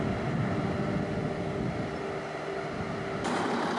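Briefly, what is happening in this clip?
A tractor-drawn corn silage harvester running while it cuts sage and blows the chopped crop into a truck: a loud, steady mix of engine hum and machinery noise.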